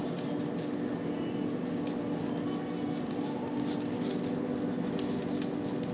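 Wide paintbrush dragging thick textured base-coat paint across a board in repeated faint, scratchy strokes, over a steady low hum.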